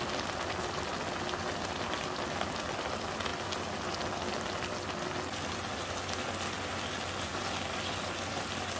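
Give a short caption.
A few short soft knocks as slices of meat are dropped into a foil pan.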